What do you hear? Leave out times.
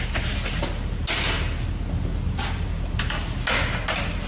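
Scattered clicks and light metal knocks of hand tools working on a petrol brush cutter, as screws and parts are taken off, over a steady low hum.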